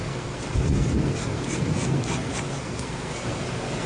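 Graphite pencil scratching on a small paper card in short sketching strokes, with a dull low bump about a second in.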